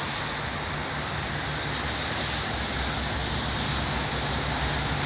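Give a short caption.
Strong wind blowing over the microphone: a steady rushing with an uneven low rumble beneath it.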